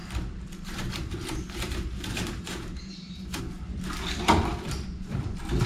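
Woven rattan keba basket backpack being handled. The rattan strands creak and rustle and the frame knocks softly, with one sharper knock about four and a half seconds in.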